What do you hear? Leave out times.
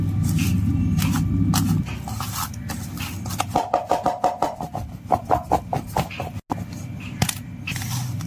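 Boiled baby corn pieces being tossed by hand in a flour coating in a steel bowl.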